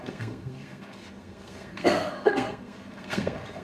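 A person coughing about halfway through, two short bursts close together, over the soft rustle of thin Bible pages being turned.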